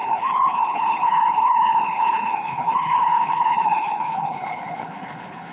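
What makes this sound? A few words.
siren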